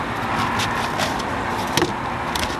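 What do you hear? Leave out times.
Cardboard box and plastic wrapping being handled: irregular crinkling and crackling with scattered sharp clicks as a plastic-wrapped battery pack is pulled from its shipping box and the bag is opened.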